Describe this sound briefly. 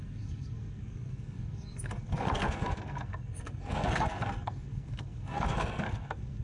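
The small single-cylinder air-cooled engine of a walk-behind paddy tiller runs low and steady.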